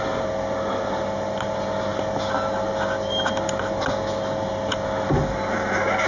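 Kitchen cupboard doors and their contents being handled: scattered light clicks and knocks, with two louder knocks near the end, over a steady faint hum.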